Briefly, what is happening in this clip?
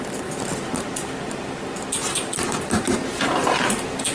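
Light clicks and taps on a hardwood floor as ragdoll kittens scramble and bat at a hanging Christmas ornament.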